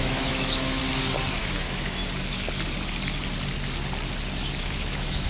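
Small shuttle-type tour bus's engine running with a steady low hum and hiss as the bus pulls slowly away.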